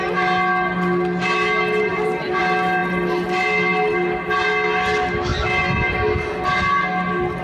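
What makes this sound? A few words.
church bell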